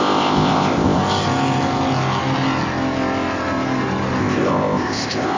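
Off-road racing buggy's engine running at high revs under hard load, its pitch rising about four and a half seconds in.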